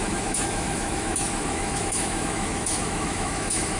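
Indonesian CC203 diesel-electric locomotive idling at a standstill, a steady low rumble. A short high hiss repeats evenly about every three-quarters of a second.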